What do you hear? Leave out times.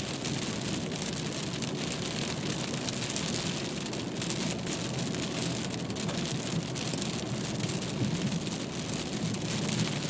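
Rain hitting a moving car's windshield and roof: a steady hiss dotted with fine drop ticks, over the hiss of tyres on the wet road.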